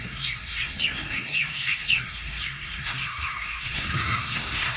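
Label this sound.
bird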